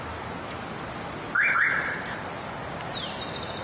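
Birds calling over a steady outdoor hiss: two loud, short calls in quick succession about one and a half seconds in, then a thin falling whistle and a fast high trill near the end.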